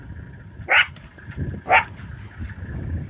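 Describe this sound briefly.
Cheetahs chirping.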